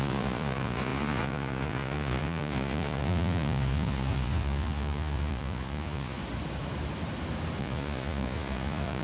Osloer Straße, Soldiner Kiez, Wedding, Berlin, Deutschland - Osloer Straße at the corner of Grüntaler Straße - Intersection with heavy traffic
Osloer Straße at the corner of Grüntaler Straße - Intersection with heavy traffic. Osloer Straße has four lanes plus two tramway lanes in the middle.
[I used the Hi-MD-recorder Sony MZ-NH900 with external microphone Beyerdynamic MCE 82]
Osloer Ecke Grüntaler Straße - Vielbefahrene Kreuzung. Die Osloer Straße hat vier Fahrspuren zuzüglich zweier Tramgleise in der Mitte.
[Aufgenommen mit Hi-MD-recorder Sony MZ-NH900 und externem Mikrophon Beyerdynamic MCE 82]